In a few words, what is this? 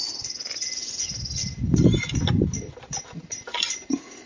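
rag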